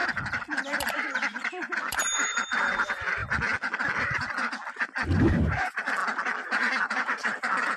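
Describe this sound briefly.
A flock of domestic ducks quacking continuously, many calls overlapping.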